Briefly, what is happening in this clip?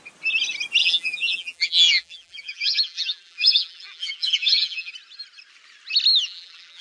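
A flock of fulvous whistling ducks calling, with many high whistled calls overlapping almost without a break.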